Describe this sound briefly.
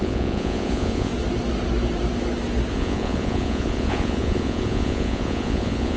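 Steady mechanical hum of a running machine or appliance, holding two low notes over a low rumble.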